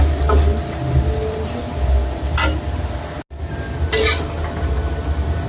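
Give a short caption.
Food frying in a pan with a light sizzle, as a metal spatula stirs and knocks against the pan in scattered sharp clicks.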